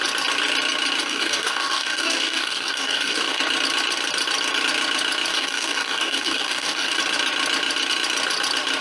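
Milling machine running steadily with its end mill cutting a slot into a round metal arbor: a constant machine hum with a fine, fast, even rattle from the cut.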